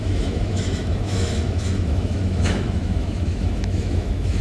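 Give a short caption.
Autorack freight cars of a Norfolk Southern manifest train rolling past close by: a steady low rumble of steel wheels on rail, with scattered clicks and knocks from the wheels and car connections.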